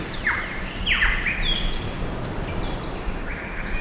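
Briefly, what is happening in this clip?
Several wild birds calling and singing.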